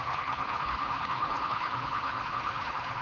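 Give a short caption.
Model freight train running along the layout track: a steady running hum with faint wheel clicks, slowly fading as the cars pass by.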